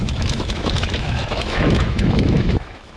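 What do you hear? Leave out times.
Wind buffeting the camera microphone while a mountain bike is ridden fast over a rough trail, with rattles and knocks from the bike over bumps.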